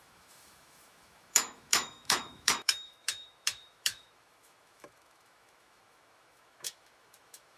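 A run of eight ringing metallic blows on a sheet of thin metal lying on a wooden stump, about two and a half a second, starting about one and a half seconds in. A lighter single hit follows about a second later and another near the end.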